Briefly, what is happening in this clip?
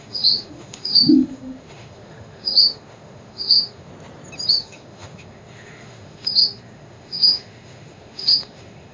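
Purple sunbird calling.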